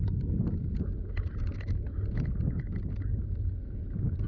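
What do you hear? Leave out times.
Wind buffeting the microphone of a camera riding on a moving bicycle, a steady low rumble, with a rapid scatter of small clicks and rattles from the bicycle rolling over the paved path.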